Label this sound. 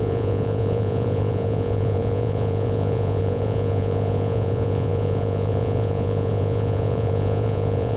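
washing machine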